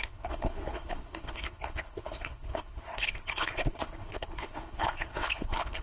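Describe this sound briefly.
Close-miked chewing and wet mouth smacks of someone eating nasi padang (rice with grilled fish and offal curry) by hand, with many sharp clicks.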